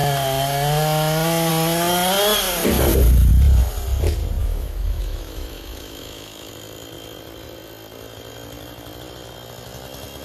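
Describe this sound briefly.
Chainsaw running under load as it cuts through a tree trunk.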